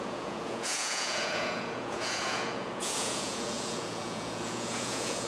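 Keihan 6000 series electric train standing at the platform after stopping, with three sudden hisses of compressed air let out from its air system: a loud one about a second in, a shorter one at about two and a half seconds and another at three seconds. Each dies away over a second or two above the train's steady hum.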